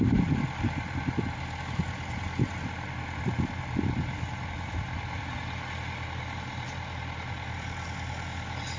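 Engine of a tracked rice-hauling cart idling steadily, with a few dull knocks in the first four seconds.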